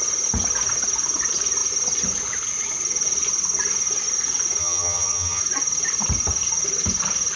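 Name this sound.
chicken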